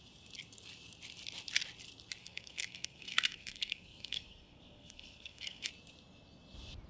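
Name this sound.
cutlery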